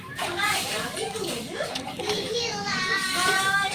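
Children's voices chattering, with one child's high-pitched, drawn-out call near the end.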